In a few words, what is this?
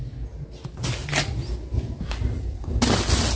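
rustling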